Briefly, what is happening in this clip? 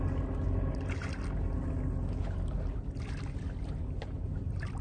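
A boat engine running steadily as a low drone, with scattered sharp clicks over it.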